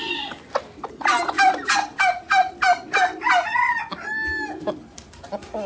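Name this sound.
chicken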